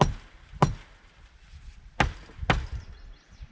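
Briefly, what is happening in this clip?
Hammer blows on wood: about ten sharp, irregular strikes, often in pairs.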